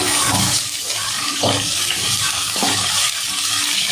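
Chopped onions and crushed ginger-garlic sizzling in hot oil in a metal kadai, with a metal spatula scraping through them about four times, roughly once a second.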